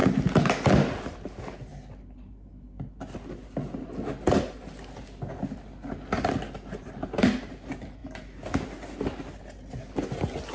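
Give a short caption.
Scissors cutting through packing tape on a cardboard box.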